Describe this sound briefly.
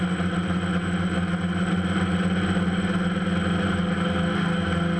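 Motors and propellers of a camera-carrying drone giving a loud, steady hum, heard up close through the onboard camera's microphone, the pitch wavering slightly as it flies.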